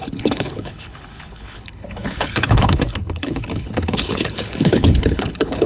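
Clicks, knocks and clatter of fishing rods and gear being handled on a bass boat's deck, with two heavier thumps about two and a half and four and a half seconds in.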